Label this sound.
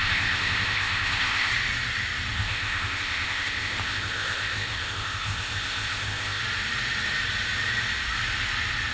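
ATV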